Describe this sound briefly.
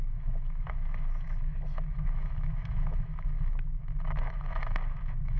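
Car driving on a wet road, heard from inside the cabin.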